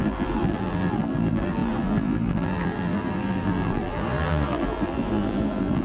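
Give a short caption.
Yamaha RX100's two-stroke single-cylinder engine running under load as the motorcycle is ridden. The revs rise and fall in repeated surges several times.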